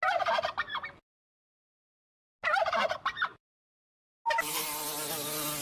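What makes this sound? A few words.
animal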